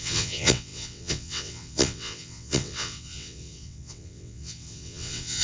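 Dry leaf litter crackling in a few sharp, separate snaps, about one every half second to a second, as someone moves and handles things on the forest floor. The snaps thin out about halfway through and return near the end.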